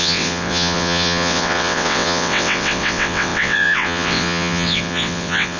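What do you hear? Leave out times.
Streak-eared bulbul calling: a loose run of sharp, quickly falling notes.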